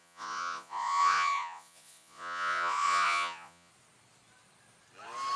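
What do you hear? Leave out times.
Swan calls: short honking calls repeated in quick clusters, with brief pauses between groups.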